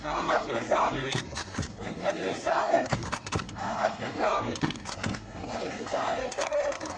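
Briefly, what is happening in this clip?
A large crowd of protesters shouting and chanting slogans together, loud throughout, with many short sharp sounds through it.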